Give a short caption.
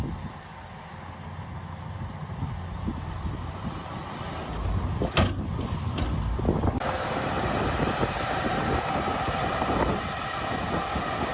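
A tipped dump truck's load of soil sliding off the bed.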